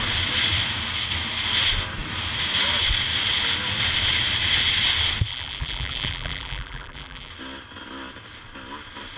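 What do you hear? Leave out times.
Motocross bike engine revving and changing pitch as it is ridden hard, with wind rushing over the camera.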